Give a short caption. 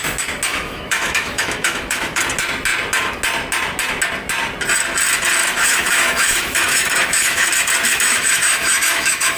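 Chipping hammer tapping rapidly on a fresh weld bead on steel flat bar, knocking off the slag.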